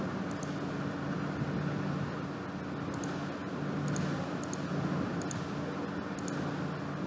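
Steady low background hum, with a handful of faint, sharp clicks scattered through it: mouse clicks as buttons in an on-screen app menu are pressed.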